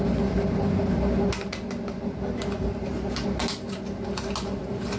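Light clicks and knocks of kitchen handling: a cardboard spice box being set down and the lid taken off a small steel container. A steady low hum under the start stops about one and a half seconds in.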